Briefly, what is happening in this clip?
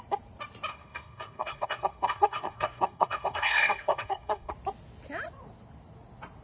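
Chickens clucking in a fast, continuous run of short notes.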